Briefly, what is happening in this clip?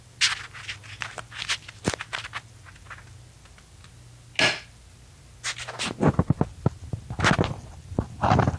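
Craftmade Pro Builder ceiling fan running with a faint steady low hum, under scattered short rustles and clicks.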